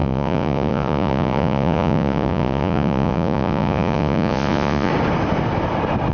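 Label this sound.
freight train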